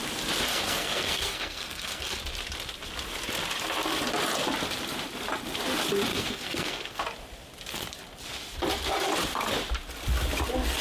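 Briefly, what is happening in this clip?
Household trash being scooped up and bagged by hand: plastic bags, bottles and papers rustling and crinkling in irregular bursts.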